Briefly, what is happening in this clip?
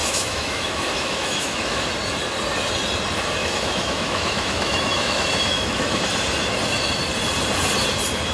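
CSX intermodal freight train's double-stacked container cars rolling past, making a steady noise of wheels on the rails.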